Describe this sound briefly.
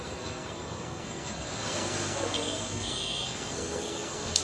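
Fabric scissors cutting through black lining cloth, heard as a continuous rasp over steady background noise.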